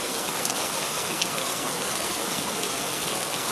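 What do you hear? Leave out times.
Steady rain: an even hiss with fine scattered drop ticks.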